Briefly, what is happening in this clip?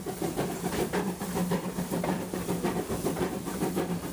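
A passenger coach on a steam-hauled train rolling along the track, heard from inside the car: a loud, steady running noise of wheels and car.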